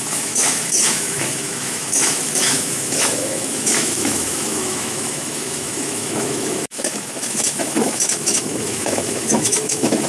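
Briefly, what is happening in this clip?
Chopped tomato sizzling as it fries in hot oil and spices in a metal kadai.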